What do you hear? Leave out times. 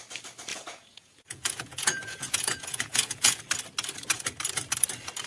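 Socket wrench working a bolt on a Kubota harvester's track roller frame.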